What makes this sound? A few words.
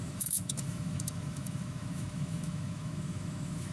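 knife scrape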